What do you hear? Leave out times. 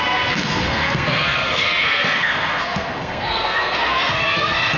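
Indoor volleyball gym sound: sneakers squeaking on a hardwood court in many short, high chirps, with a few sharp thuds of the ball and a steady hubbub of voices echoing in the hall.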